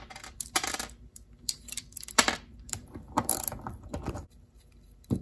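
Small metal parts of a Suntour Mighty Click rear derailleur clinking and rattling as they are handled, with a string of short, sharp metallic clicks and scrapes and a brief lull about five seconds in.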